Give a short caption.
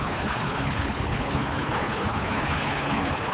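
Boeing 777 freighter's twin GE90 turbofans at takeoff thrust through the takeoff roll and climb-out: a rushing jet noise with steady whining tones underneath.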